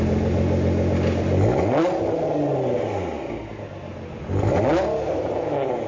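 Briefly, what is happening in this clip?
Nissan GT-R's twin-turbo V6 idling steadily through its exhaust.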